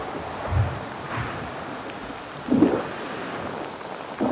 Under the sand around St Ninian's Isle, Shetland - Listening under the sand
The hydrophones made by Jez Riley French are slightly buoyant which is often a good thing, but less so when trying to record in forceful waters which tend to drag them around quite a lot. To solve this problem and also to be able to hear the sea turning the sand about on its bed, I buried my hydrophones in the sand and listened to the tide working above them. Recorded with hydrophones made by Jez Riley French and FOSTEX FR-2LE.
Shetland Islands, UK